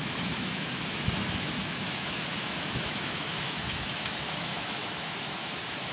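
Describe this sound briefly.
Heavy rain pouring steadily onto a plastic-sheet shed roof.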